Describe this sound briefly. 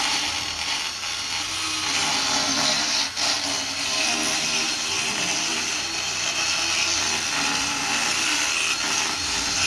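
Motorized equine dental float, a Milwaukee cordless power tool, grinding a horse's molars.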